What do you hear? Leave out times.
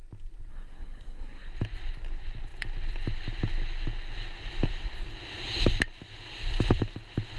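Downhill mountain bike riding fast over a dirt trail: wind buffeting the bike-mounted microphone.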